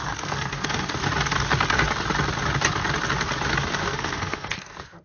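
Sentro 40-pin plastic circular knitting machine being hand-cranked: a steady clicking rattle of the needles and carriage going round, which stops near the end.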